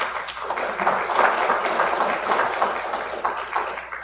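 Audience applauding, starting right away and easing off toward the end.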